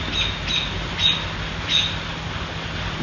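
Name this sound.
owl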